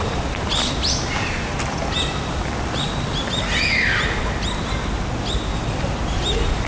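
Small birds chirping in short calls repeated every second or so, with one longer falling call about three and a half seconds in, over a low, steady background rumble.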